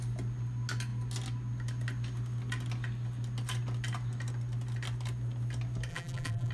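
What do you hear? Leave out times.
Irregular small clicks and taps of a screwdriver and screws against a dental scanner's main board and metal chassis as the board is worked into place, over a steady low hum.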